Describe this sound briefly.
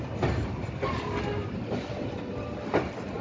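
Pakistan Railways passenger train running, heard from an open coach doorway: a steady rumble with wheels clattering over rail joints and points in a dense run of sharp clicks.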